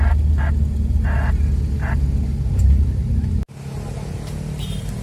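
Vehicle engine and road rumble heard inside the cabin of a slowly moving car. About three and a half seconds in it cuts off suddenly, and a quieter steady rumble follows.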